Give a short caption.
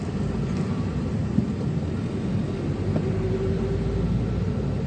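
Minivan driving on the road: steady engine and tyre rumble, with the engine note rising and falling.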